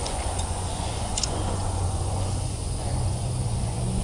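Outdoor dusk ambience: a steady high insect chirring over a low, uneven rumble, with one faint click about one and a half seconds in.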